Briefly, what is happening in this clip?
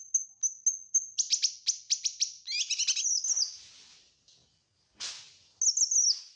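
Kinoi songbird singing.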